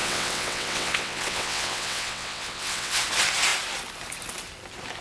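Ice melt granules pouring from a bag through the fill hole into a plastic spreader hopper: a steady hiss that is heaviest about two and a half to three and a half seconds in.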